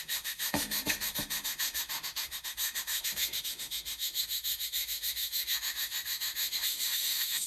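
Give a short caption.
Hand sanding on a pinball playfield, a sanding block rubbed over the filled wood around the inserts to level it flush.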